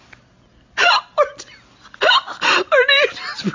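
A woman laughing helplessly without words. After a near-silent start, two sharp gasping laugh bursts come about a second in, then a wavering, whimpering laugh near the end.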